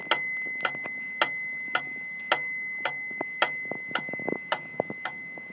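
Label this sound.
metronome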